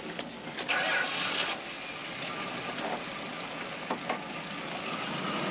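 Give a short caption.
Patrol car sounds.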